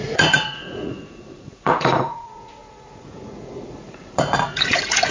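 Glass measuring jug knocking against a stainless steel pot: two ringing clinks about a second and a half apart, then more clattering near the end.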